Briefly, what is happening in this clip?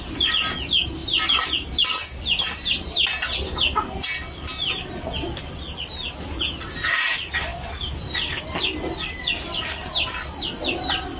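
Chickens peeping.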